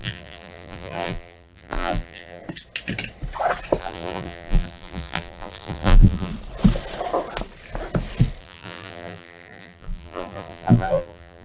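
Plastic shrink wrap being torn and crinkled off a cardboard box by gloved hands, in irregular crackling rustles, with a low thump of the box being handled about halfway through.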